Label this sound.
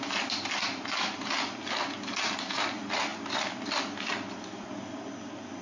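pepper mill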